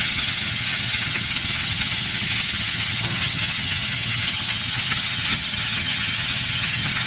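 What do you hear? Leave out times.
Diced carrot, onion and fresh pork fat sizzling steadily in an oiled frying pan, stirred now and then with a plastic spatula. A kitchen extractor hood's fan hums steadily underneath.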